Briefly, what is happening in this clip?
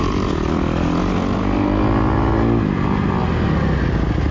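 Dirt bike engine being ridden hard, its pitch rising and falling over and over as the throttle is opened and closed, with other dirt bikes running close by.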